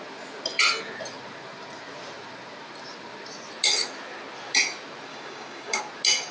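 A steel spoon clinking against a metal cooking pot while cooked basmati rice is spread in the pot: five sharp ringing clinks, the last two close together near the end.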